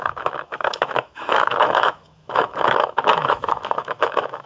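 Small hard plastic toy train cars clattering against each other and a plastic box as a hand rummages through them: a run of quick clicks and rattles, thickest twice in the middle.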